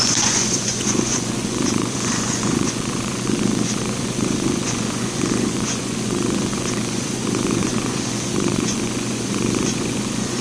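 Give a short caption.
Kitten purring steadily and continuously.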